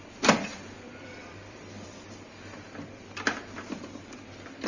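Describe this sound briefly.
Hands handling the plastic housing and cables of an RO water purifier: a few sharp clicks and knocks.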